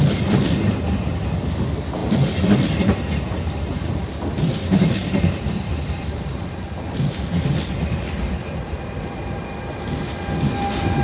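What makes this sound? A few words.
train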